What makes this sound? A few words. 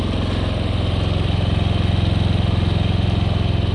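generator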